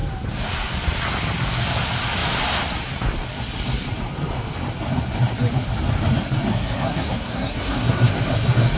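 Union Pacific Big Boy No. 4014, a 4-8-8-4 articulated steam locomotive, approaching at slow speed. A loud hiss of steam runs from about half a second in to about two and a half seconds in, over a low rumble that grows louder as the engine nears.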